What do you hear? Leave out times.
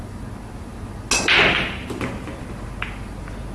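Pool balls being shot on a billiard table.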